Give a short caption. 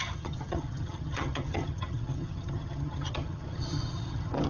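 Metal clinks and taps of hand tools and bolts while a new water pump is bolted on hand tight.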